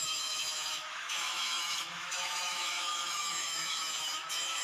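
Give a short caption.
Angle grinder cutting into steel square tubing, running steadily under load with several brief dips as the disc eases off the metal.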